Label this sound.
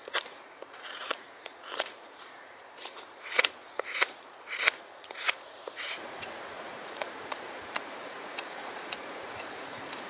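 knife carving wood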